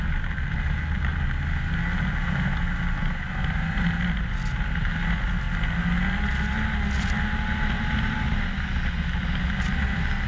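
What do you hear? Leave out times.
A 2014 Ski-Doo MXZ 600 snowmobile running along a trail, its engine pitch rising and falling with the throttle.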